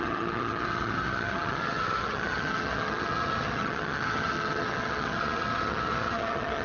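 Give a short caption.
Sport motorcycle engine at full throttle.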